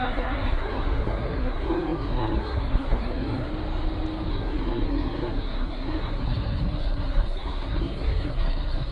Walking in the Street, Traffic Sound